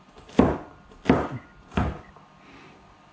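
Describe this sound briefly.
Kitchen knife chopping garlic cloves on a cutting board.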